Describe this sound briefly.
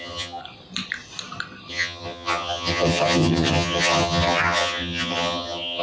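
A child chewing and crunching a hard snack close to a microphone.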